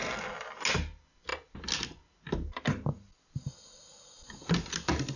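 A series of sharp, irregular knocks and thuds, with a faint steady high whine joining about halfway through.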